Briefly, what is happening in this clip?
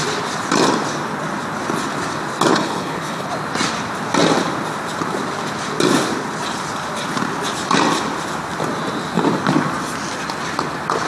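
Tennis rally on a clay court.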